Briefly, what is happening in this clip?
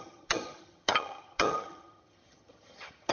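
Ball-pein hammer tapping a bearing onto the front hub spindle of a John Deere 4WD tractor.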